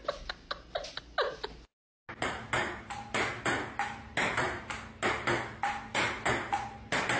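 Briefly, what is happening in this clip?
Ping-pong ball clicking on a table-tennis table and off a paddle.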